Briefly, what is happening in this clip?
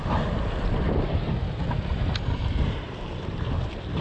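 Wind buffeting the microphone over the running of a two-stroke stand-up jet ski engine on the water.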